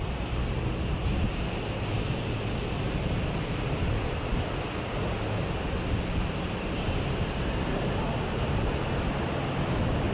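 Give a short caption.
Steady rushing hiss of high-pressure water spraying in a truck wash bay.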